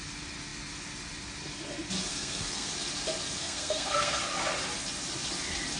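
Water running from a kitchen sink tap, a steady hiss that starts about one and a half seconds in, with a few light knocks.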